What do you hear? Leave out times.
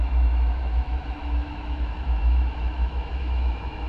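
MAX light rail train running along the track: a steady low rumble.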